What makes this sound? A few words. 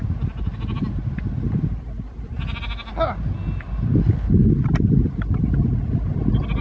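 train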